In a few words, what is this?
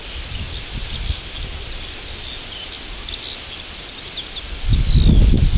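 birds and wind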